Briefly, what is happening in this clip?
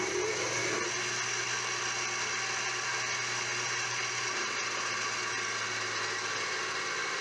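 Home-built inertia dynamometer running: a 1.5 hp electric motor driving two steel brake rotors through a 3-to-1 roller-chain drive, a loud steady whir of motor and chain.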